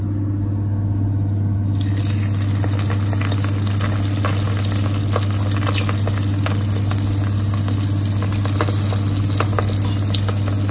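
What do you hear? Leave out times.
Spring rolls deep-frying in a pot of hot oil.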